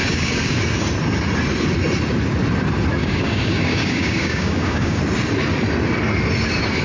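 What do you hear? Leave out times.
Freight train of covered hoppers and tank cars rolling past at track side: a steady rumble of wheels on rail, with thin high-pitched wheel squeals now and then.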